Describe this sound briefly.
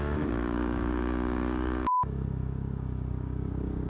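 KTM 690 Duke single-cylinder engine through an Akrapovic exhaust, ridden hard, its pitch climbing again and again as it accelerates through the gears.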